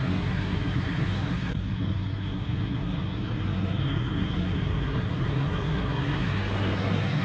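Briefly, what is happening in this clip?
Exmark Radius zero-turn mower's engine running steadily while mowing.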